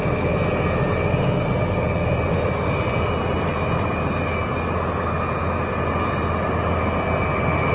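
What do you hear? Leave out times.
Case compact track loader running hard, driving a Kubota SC4072 hydraulic rotary brush cutter through tall grass and brush.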